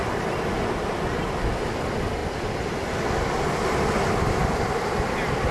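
Sea waves breaking and washing up the sand in a steady rush, over a heavy rumble of wind on the microphone.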